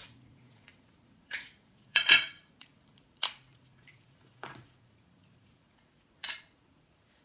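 Snow crab leg shells being snapped and cracked open by hand: a series of sharp cracks roughly every second, the loudest a quick cluster about two seconds in.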